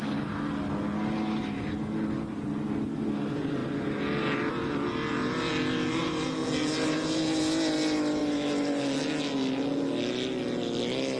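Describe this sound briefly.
Several race cars' engines running hard around an ice track, their pitches overlapping and rising and falling as the cars pass.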